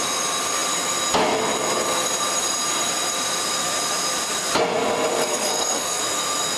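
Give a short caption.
Die forging hammer striking hot steel.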